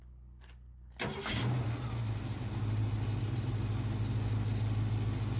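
Ford 302 V8 in a 1969 Mustang starting about a second in, catching at once with a short rev, then idling steadily. Before it, only a few faint clicks.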